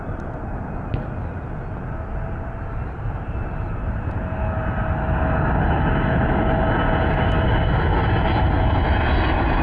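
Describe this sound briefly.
Aeroflot Boeing 777-300ER's GE90 turbofan engines on landing approach.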